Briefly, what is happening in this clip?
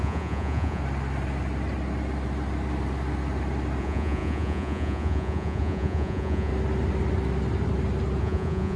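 Jensen wood chipper's engine running steadily.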